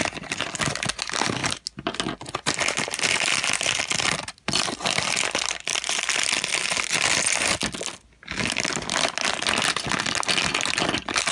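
A plastic LEGO minifigure blind-bag packet crinkling and tearing as it is opened and rummaged through by hand, in irregular bursts with a few brief pauses.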